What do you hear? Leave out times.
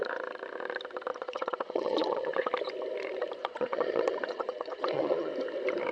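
Underwater sound picked up by a submerged camera: a steady rush of water with a dense, irregular crackle of clicks.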